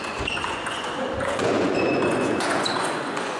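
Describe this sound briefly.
Table tennis ball being hit back and forth and bouncing on the table, each contact a short sharp ping.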